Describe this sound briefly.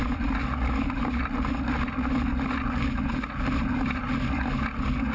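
Steady rumble of a bicycle ridden over a rough dirt track, heard from a camera fixed to the bike: tyre and frame noise mixed with wind on the microphone.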